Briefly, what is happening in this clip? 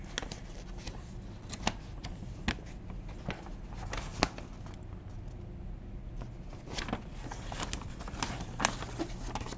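Hands handling a paper leaflet and a kraft cardboard box with its cardboard insert.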